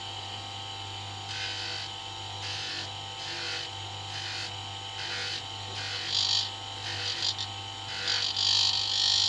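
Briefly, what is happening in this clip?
Electric motor spinning a felt polishing wheel with a steady hum.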